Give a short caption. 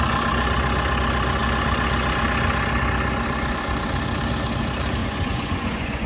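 Diesel engine of a JCB JS210 LC tracked excavator idling steadily.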